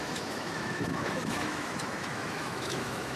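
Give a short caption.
Steady street traffic noise.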